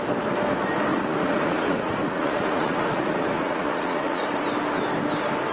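Steady outdoor rumble with a faint steady machine hum under it, and short high falling bird chirps, a quick run of them about three and a half to four and a half seconds in.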